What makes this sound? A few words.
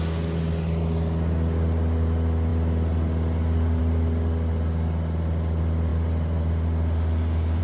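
airplane engine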